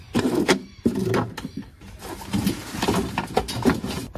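Irregular knocks, scrapes and brushing noises of cleaning up sanding dust and debris: things being moved about, wiped and swept.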